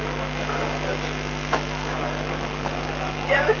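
Steady electrical mains hum, with a single sharp click a little before halfway.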